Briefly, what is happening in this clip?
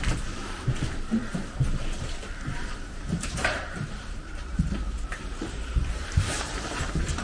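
Footsteps with scattered knocks and scuffs on bare, debris-strewn floorboards, over a low handling rumble.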